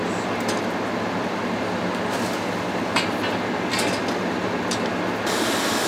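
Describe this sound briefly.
Fire hose spraying water in a steady rushing hiss over a low running hum, with a few scattered light clicks.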